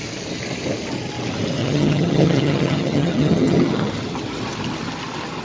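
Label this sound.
rain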